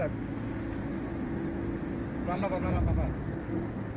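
Steady engine and road noise heard from inside a moving vehicle at highway speed, with brief bits of a voice just after the start and again around two and a half seconds in.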